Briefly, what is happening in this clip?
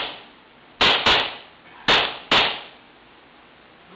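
Glock-style pistol firing: about eleven single shots at uneven intervals.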